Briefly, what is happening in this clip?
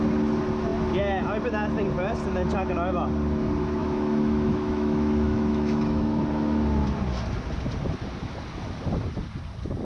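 The outboard motor of a small pontoon barbecue boat running steadily under way.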